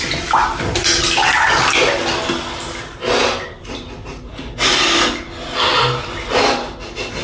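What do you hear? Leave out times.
Wet squelching in irregular short bursts, from the lotion-slick silicone sleeve and sponge of a taken-apart TENGA cup being squeezed and handled.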